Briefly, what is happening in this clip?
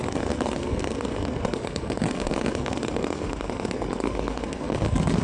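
Fireworks display: shells bursting overhead in a steady run of crackles and pops over repeated deep booms.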